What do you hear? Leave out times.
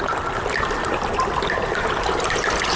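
Trickling water with many small drips, fading in out of a brief silence and slowly growing louder, like an underground ambience effect.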